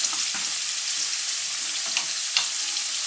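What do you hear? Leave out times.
Potato wedges frying in hot oil in a skillet: a steady sizzle with scattered crackles and pops.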